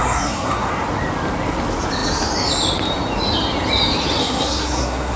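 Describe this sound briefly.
Birds chirping and calling over a steady outdoor background hiss.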